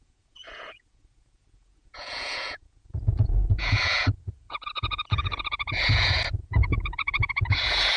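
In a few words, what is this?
barn owl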